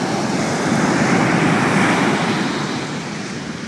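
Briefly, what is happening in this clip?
Surf on a beach.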